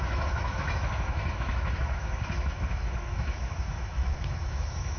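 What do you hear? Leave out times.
A train running along the track, its rumble fading steadily as it moves away. A low, steady rumble remains after it has gone.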